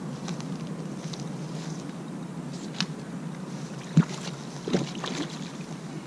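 Hooked carp splashing and thrashing at the surface close to the bank as it is played in, a few short splashes in the middle, the sharpest just under four and a half seconds in, over a steady low rush.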